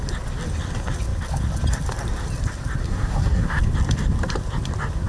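Hunting dogs moving about close by: faint, scattered footfalls and small ticks over a low rumble.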